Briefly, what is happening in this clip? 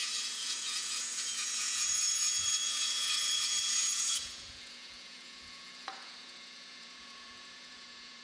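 Crescent angle band saw, its table tilted to 45 degrees, cutting through a 4x4 wooden block.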